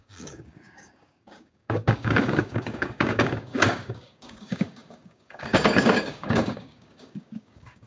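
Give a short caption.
Milwaukee Packout hard plastic tool cases being latched, lifted and set down.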